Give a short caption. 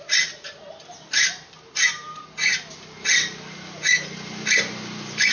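A hand file rasping across the teeth of a wood-cutting handsaw clamped in a bench vise, sharpening the teeth.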